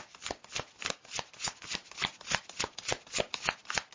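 A tarot deck being shuffled by hand, a steady run of crisp card slaps about three a second.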